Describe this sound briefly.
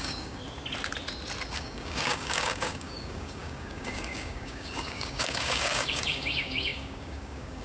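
Irregular scraping and rustling in dry leaf litter and soil from hand work with a blade, in short bursts.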